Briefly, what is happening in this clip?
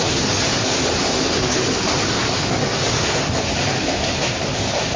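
Passenger train coach heard from inside while running at speed: steady noise of the wheels on the rails.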